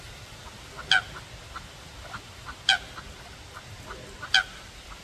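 Waterfowl calling: four short, loud calls, about one every second and a half, over a low steady background rumble.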